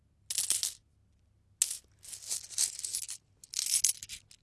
Sound effects > Objects / House appliances
Coin noises recorded using the Zoom H2 Handy recorder under a blanket to avoid reverb as much as possible. Sorry for the breathing noises, it's hot under a blanket.